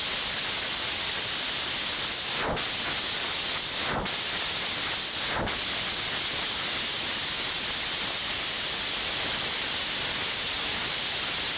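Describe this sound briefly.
Supercharged Top Fuel nitromethane V8 running on its warm-up stand, so loud that the recording is overloaded into a steady, hiss-like noise.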